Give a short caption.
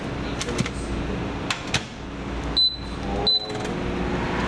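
A Panasonic commercial microwave oven.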